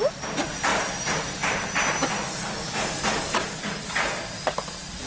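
Skateboard wheels scraping and rolling on concrete in short back-and-forth swishes, about one every half second, with light knocks as the front wheels come down: tic-tac practice, the board swivelled right and left on its back wheels.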